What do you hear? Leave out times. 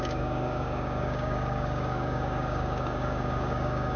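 A Cub Cadet GT2544 garden tractor's engine runs at a steady speed under load as the tractor drags a rear blade through sand, with a steady high tone over the engine.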